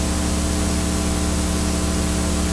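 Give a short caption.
Steady electrical mains hum with a layer of hiss, unchanging throughout; no sound of the event itself comes through.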